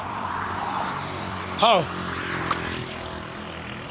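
A car driving past on the road: tyre and engine noise swells over the first second or so, then slowly fades, leaving a low engine hum. A short shout cuts in about two seconds in, and there is a single sharp click soon after.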